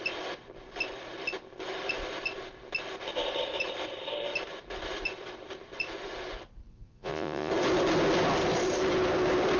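Phone ghost-hunting app playing a steady radio-static hiss with regular faint blips. About six and a half seconds in it cuts out, and half a second later a louder steady noise with a low hum starts from the phone.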